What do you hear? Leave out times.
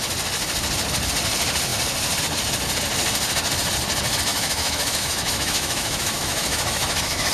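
Union Pacific passenger cars clattering past on the rails. After an abrupt cut comes a loud, steady rush.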